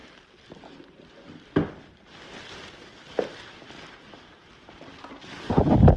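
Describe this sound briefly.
Scattered knocks, thuds and rustling of clutter and debris being handled and moved about in a room, at uneven times.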